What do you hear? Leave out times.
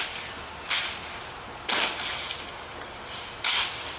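A drill platoon working bayoneted M1 Garand rifles in unison: about a dozen sharp, crisp slaps and clacks of hands and rifles, with stamps of drill shoes, at uneven intervals.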